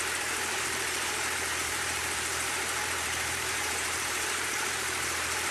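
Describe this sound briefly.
BJR F5000 tractor engine running at a steady speed while the tractor drives along, heard from the driver's seat, with a strong low hum that stays constant throughout.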